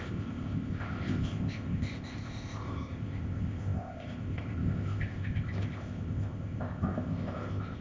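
Loaded double-deck car-transport wagons of a freight train rolling past at close range: a steady rumble of wheels on the rails, with clacks as the wheels pass over rail joints and a few brief high squeals.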